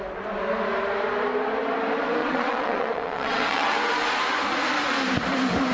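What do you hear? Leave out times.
Group E2-SC sports-prototype race cars accelerating hard uphill past the microphone, one after another. Each engine revs high with a steeply rising pitch broken by quick upshifts.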